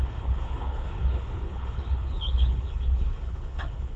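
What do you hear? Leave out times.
Outdoor ambience through a security camera's microphone.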